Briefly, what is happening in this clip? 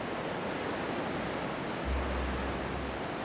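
Rushing water of a stream in a gorge, a steady even hiss.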